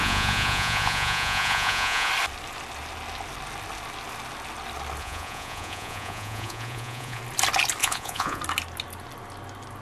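Chicken, onions and peppers sizzling in a pot, a steady hiss that cuts off suddenly about two seconds in. About seven seconds in comes a brief burst of crackling.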